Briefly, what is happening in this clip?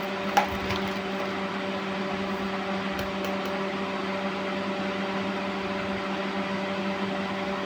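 A steady low hum with overtones over faint hiss.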